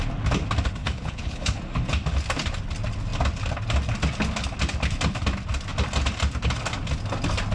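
Boat engine running with a steady low rumble, with frequent short clicks and slaps over it.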